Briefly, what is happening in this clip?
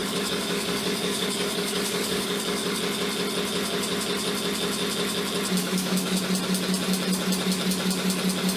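Motor of a DIY persistence-of-vision LED fan display spinning its two LED blades: a steady mechanical hum and whir.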